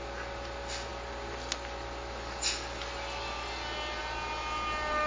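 Steady low mechanical hum with a faint steady tone through it and a couple of light clicks; near the end a higher, several-toned drone comes in.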